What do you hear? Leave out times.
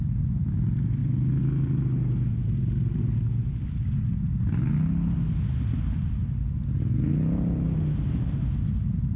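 ATV engine running under way, with a steady low rumble and four throttle swells where the pitch rises and falls again.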